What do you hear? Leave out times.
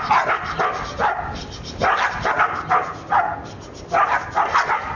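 Dogs barking in rapid, repeated bursts at a decoy in a padded bite suit during protection work.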